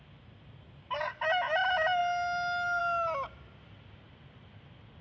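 A rooster crowing once, about half a second in: two short choppy notes, then one long held note that drops in pitch as it ends.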